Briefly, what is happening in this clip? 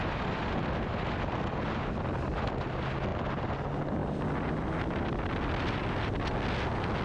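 Wind rushing over the microphone on a moving motorcycle, with the engine running steadily underneath, partly buried by the wind.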